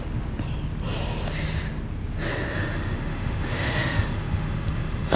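A woman's nervous breathing close to the microphone: several audible breaths, about one every second and a half, as she struggles to carry on speaking.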